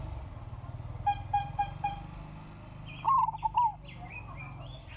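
Zebra dove cooing: a loud short phrase of bubbling notes about three seconds in, after a run of four short even notes about a second in. Small birds chirp and a steady low rumble runs underneath.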